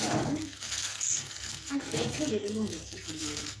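A plastic oven bag crinkling briefly as it is handled at the start, followed by quiet talking.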